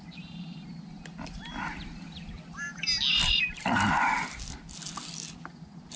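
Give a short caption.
Animal calls: a few short calls.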